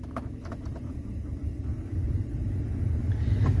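Ford SUV's climate-control blower pushing air from the dash vents, the rush of air growing steadily louder as the fan is turned up to full. A few light clicks sound in the first second.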